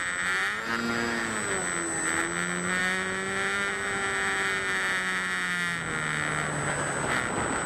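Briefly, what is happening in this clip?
Delta 600 RC model plane's motor and propeller heard from the plane's own onboard camera, with steady wind rush over the airframe. The motor's pitch holds steady.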